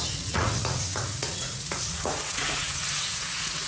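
Chopped onions frying in hot oil in a wok: a steady sizzle, with a wooden spatula scraping and knocking against the pan about six times, mostly in the first half.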